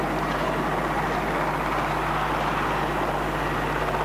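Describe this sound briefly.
Helicopter in flight: the steady, continuous noise of its engines and rotor, with a constant low hum underneath.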